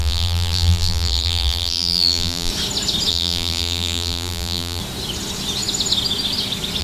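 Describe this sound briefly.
Outdoor ambience of small birds chirping steadily.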